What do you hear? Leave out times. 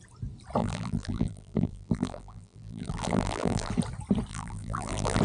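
Duck punt being rowed with wooden oars.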